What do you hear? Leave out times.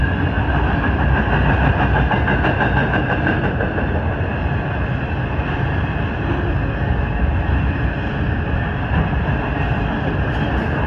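Double-stack container cars of a freight train rolling past.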